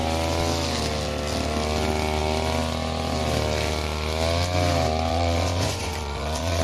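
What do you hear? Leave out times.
VST 242 HD brush cutter's 2.2 HP two-stroke engine running hard while its nylon-line head cuts grass and weeds.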